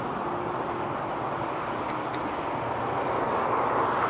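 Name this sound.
jet engine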